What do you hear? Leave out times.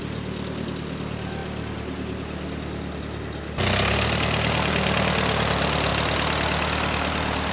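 Ford 8N's four-cylinder flathead engine running steadily as the tractor drives off at low speed.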